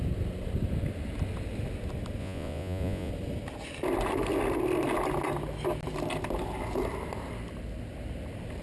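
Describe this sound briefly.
Electric bike riding over a rough dirt bush track: tyres crunching and rattling over gravel and debris with a low rumble, growing louder in three stretches.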